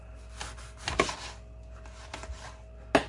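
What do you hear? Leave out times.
Hands folding and rolling a flour tortilla burrito on a plastic cutting board: soft rustling and scraping, broken by a few sharp knocks on the board.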